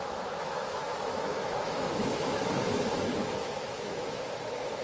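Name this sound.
surf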